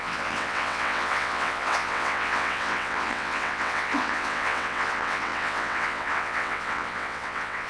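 Audience applauding steadily, dying down near the end.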